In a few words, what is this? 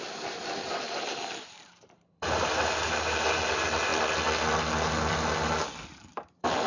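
power ratchet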